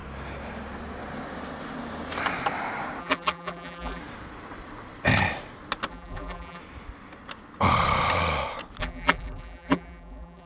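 Small clicks and ticks of an Allen key being set into socket-head screws and turned a little at a time, metal on metal, with handling noise and a few short rustling bursts.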